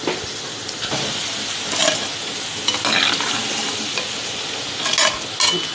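Lentil-batter dumplings deep-frying in hot oil in a kadai with a steady sizzle. Sharp clinks and scrapes of a metal spoon against the pan come every second or so, grouped more closely near the end as the fried dumplings are lifted out.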